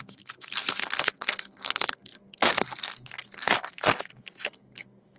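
Trading card packaging being ripped open: a quick run of crinkling and tearing of wrapper and box, with the loudest rips about two and a half and three and a half seconds in.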